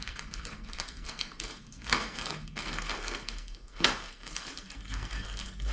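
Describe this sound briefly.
Crinkling plastic of a small parts bag being handled and opened by hand.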